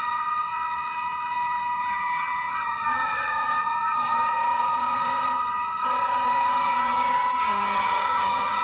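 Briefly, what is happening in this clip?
Several fire engine sirens wailing at once, their pitches rising and falling slowly and overlapping.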